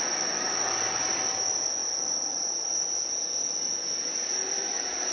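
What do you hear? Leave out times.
Insects singing in the night: one steady, unbroken high-pitched chirring.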